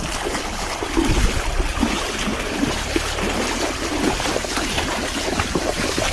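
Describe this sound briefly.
Water splashing and sloshing as a cast net is hauled through shallow water.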